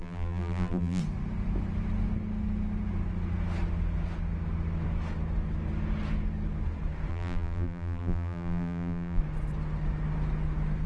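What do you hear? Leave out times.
BMW 328i E36's 2.8-litre inline-six pulling away under acceleration, heard from inside the cabin.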